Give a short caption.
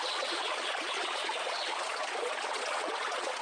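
Shallow woodland stream running steadily over stones and leaf litter, a continuous babble and trickle of water.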